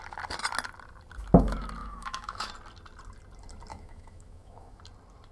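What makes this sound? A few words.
cocktail shaker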